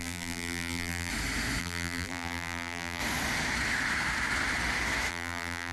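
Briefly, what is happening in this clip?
Steady road traffic noise: cars and other vehicles passing on a road, a continuous wash of tyre and engine sound.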